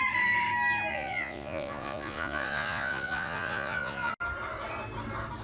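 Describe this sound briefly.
Roosters crowing.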